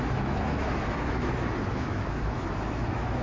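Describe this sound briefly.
Outdoor park ambience.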